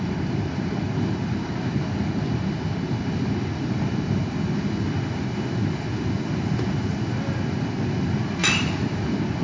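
Steady low rumble of ballpark ambience from the broadcast's crowd microphone, then a single sharp crack near the end as the batter fouls off a pitch with a bat.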